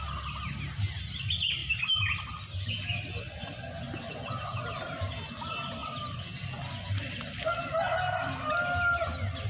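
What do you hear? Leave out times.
Rural village birdsong: many small birds chirping throughout.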